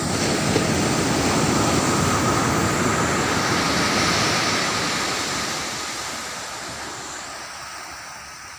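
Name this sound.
ocean waves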